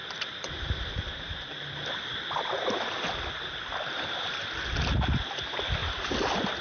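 Water splashing and sloshing in a shallow flooded field as a fisherman wades and chops at fish with a long knife, in several irregular splashes with the loudest a little past halfway.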